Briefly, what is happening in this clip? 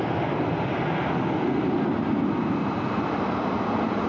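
Boeing 737-800's CFM56-7B jet engines at takeoff thrust during the takeoff roll.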